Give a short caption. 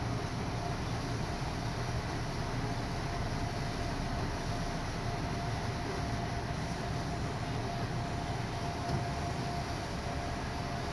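Odakyu Odawara Line commuter train running at speed, heard from inside the carriage: a steady rolling rumble with a thin steady whine over it.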